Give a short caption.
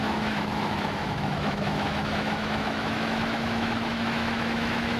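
2007 Yamaha FZ6n inline-four motorcycle engine with a Leo Vince exhaust running steadily at speed.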